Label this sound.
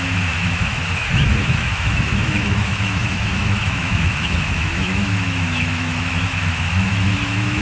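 engine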